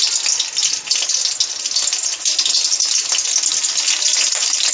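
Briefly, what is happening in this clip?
Black cumin (kalo jeera, nigella) seeds sizzling in hot mustard oil in a pan: a steady sizzle with fine crackles throughout.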